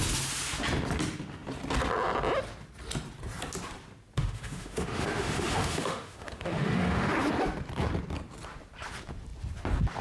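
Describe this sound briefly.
Packaging being handled on a tabletop: repeated knocks and thumps, zipper and rustling of a nylon helmet bag, and the swish of a cloth helmet sack as a full-face motorcycle helmet is drawn out of it.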